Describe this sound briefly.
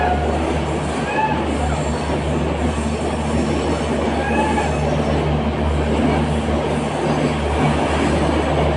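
Passenger train running steadily at speed, heard from on board: a continuous rumble of wheels and carriage on the rails.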